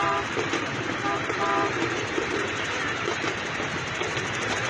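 Miniature train's horn sounding short toots: one near the start, then two more in quick succession about one and a half seconds in, over the steady running clatter of the cars on the track with irregular clicks from the rails.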